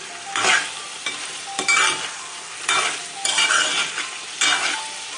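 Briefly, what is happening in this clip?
A steel ladle stirring chicken curry in a metal cooking pot, with repeated irregular scrapes and knocks against the pot over a steady sizzle of frying.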